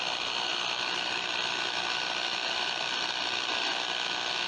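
Steady hiss of static from a Hallicrafters SX-99 receiver's speaker, tuned between stations near 1000 kc with the volume turned up. The antenna compensator is being trimmed to peak this noise during RF alignment.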